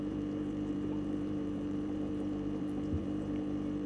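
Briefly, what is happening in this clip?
Aquarium pump humming steadily, with a low wash of moving water.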